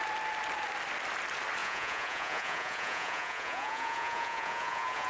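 Theatre audience applauding steadily, dense clapping without a break. About three and a half seconds in, a single long high call from the audience rises in pitch and then holds over the clapping.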